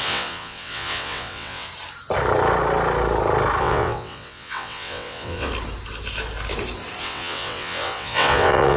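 A woman imitating an elephant's low rumble to calm a baby elephant, twice: one rumble of almost two seconds, then a second starting near the end.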